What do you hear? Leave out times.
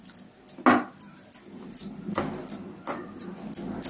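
Spoon stirring thick rice-and-lentil appam batter in a bowl, with irregular soft taps and clicks against the bowl and a few louder knocks.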